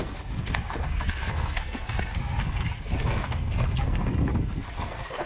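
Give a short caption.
A hooked redfish thrashing and splashing at the surface beside the boat, over wind buffeting the microphone.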